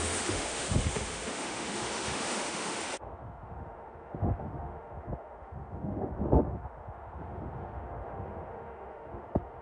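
Sea waves washing and breaking over shoreline rocks, with wind on the microphone. About three seconds in, the sound cuts abruptly to a duller, muffled wind rumble with a few gusts buffeting the microphone.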